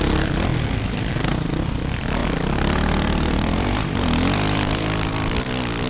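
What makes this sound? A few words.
dirt bike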